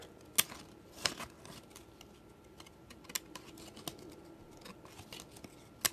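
Old trading cards that are stuck together being pulled apart and thumbed through: about five sharp paper clicks and snaps at irregular intervals, faint between them.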